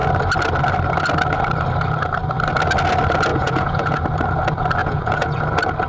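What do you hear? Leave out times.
Side-by-side UTV driving along a dirt trail: its engine running steadily with a constant drone.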